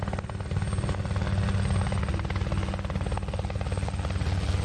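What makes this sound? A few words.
helicopter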